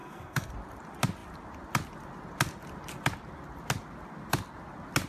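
Wooden baton striking the spine of a TOPS Bushcraft Kukri knife, driving the blade into a round of very hard, seasoned timber: eight sharp wooden knocks at a steady pace, about one and a half a second. The blade is hard to get into the wood.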